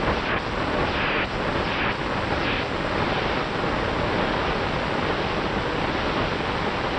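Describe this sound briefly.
Spinning propellers and brushless motors of a 5-inch FPV quadcopter, heard through a microphone mounted on its frame: a loud, steady rushing hiss with a faint steady hum tone underneath.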